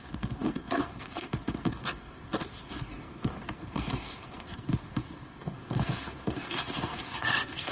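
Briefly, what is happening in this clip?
A thin hardboard chalkboard panel rubbing and scraping in the slot of a wooden stand as it is worked in.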